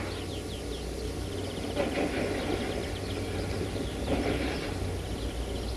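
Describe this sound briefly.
Outdoor ambience of birds chirping over a low steady hum.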